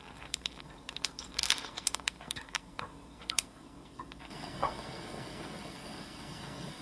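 Crisp little crackles and ticks as chopped green onion is sprinkled by hand onto a bowl of sliced salmon. About halfway a steady high hiss cuts in, with a single knock under it, and the hiss stops abruptly near the end.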